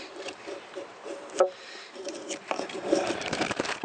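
Fixed-blade knife scraping and shaving the face of a freshly split wooden board smooth, in a few separate strokes. In the second half a jumble of knocks and rustling follows as the camera is knocked over and falls.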